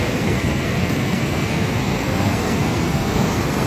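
Steady rushing noise of Niagara Falls and the rapids pouring over its brink, an even, unbroken roar of water.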